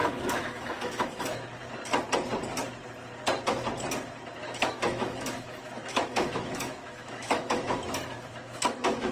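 Small rubber drum bushes clattering and knocking together as they are picked up and packed by hand, with crinkling of plastic bags; the knocks come irregularly, several half a second in clusters.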